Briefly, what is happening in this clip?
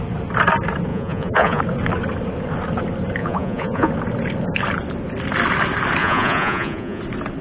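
Water sloshing as a plastic bucket is scooped through a muddy, water-filled hole.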